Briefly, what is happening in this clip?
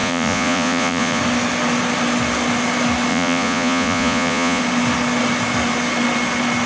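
Stand mixer running steadily on high speed, its whisk beating egg yolks in a stainless-steel bowl, with a constant low motor hum. Hot sugar syrup is being poured slowly into the whisking yolks.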